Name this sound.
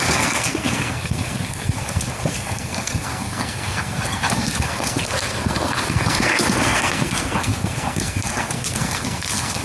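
horse hooves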